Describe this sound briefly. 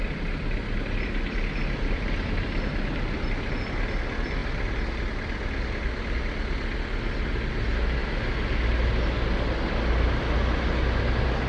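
Steady vehicle noise heard from a moving vehicle in slow city traffic, with a low, buffeting rumble of wind on the microphone underneath.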